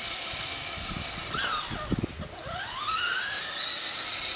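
Electric motor of a battery-powered ride-on toy car whining as it drives, the pitch dropping about halfway through as it slows and then rising again as it speeds up, with a few low thumps in the middle.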